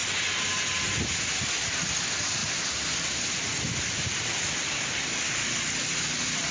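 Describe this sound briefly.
Heavy rain pouring down in a storm with gusty wind, the gusts buffeting the microphone in low rumbling surges.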